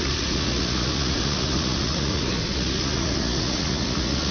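Loud, steady engine and air noise inside a military transport aircraft's cargo hold in flight.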